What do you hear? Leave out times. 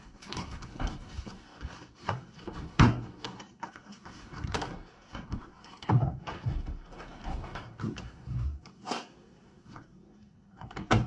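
Gloved hands working a flat fiber drop cable into a plastic fiber terminal box on a wall: irregular clicks, knocks, scrapes and rustling of plastic and cable being handled.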